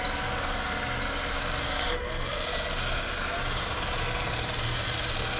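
Two small geared DC motors whirring steadily as a homemade two-wheeled robot spins in place on its wheels, with a brief dip about two seconds in.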